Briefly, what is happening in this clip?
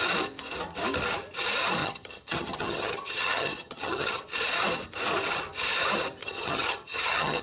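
Handsaw cutting through a round wooden handle held in a vise.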